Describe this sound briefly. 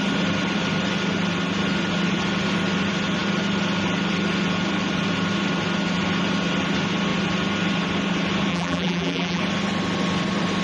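A small boat engine running steadily at idle with a low hum and hiss.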